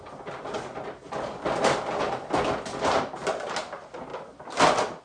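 Brown paper grocery bags rustling and crinkling as items are pulled out and handled, in a run of irregular bursts with the loudest near the end.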